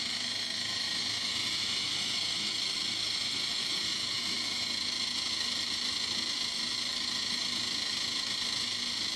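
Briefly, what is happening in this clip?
Miele WMV960 front-loading washing machine running with a loud, steady noise: a high-pitched hiss over a low hum. The owner takes the noise for a fault, tagging it as bad spin and vibration.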